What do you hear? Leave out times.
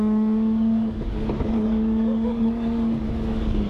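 Nissan S14's swapped-in RB25 turbocharged straight-six, heard from inside the cabin while driving hard.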